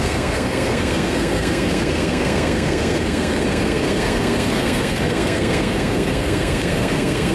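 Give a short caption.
Freight train of tank cars rolling past close by: a loud, steady rumble of steel wheels on the rails.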